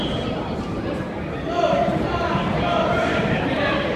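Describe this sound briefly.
Indistinct shouting voices of spectators and coaches echoing in a gym during a wrestling bout.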